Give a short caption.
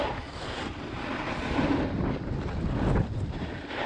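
Wind buffeting the microphone of a GoPro action camera during a ski run, a rough, rumbling rush that swells and eases.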